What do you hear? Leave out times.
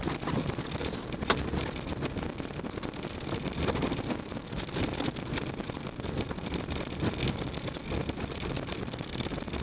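Off-road vehicle driving over loose gravel and stones, heard from inside the cab: steady low engine and tyre noise, with frequent irregular knocks and rattles as the tyres roll over the stones.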